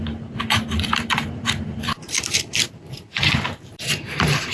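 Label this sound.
prying tool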